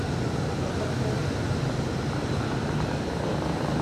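Steady low mechanical drone that does not change.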